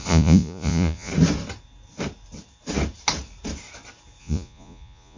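Quarter-inch Baltic birch plywood scroll-saw panels being handled on a wooden workbench: rubbing and scraping as hands slide and shift the thin wood, with a scatter of light knocks as the pieces move.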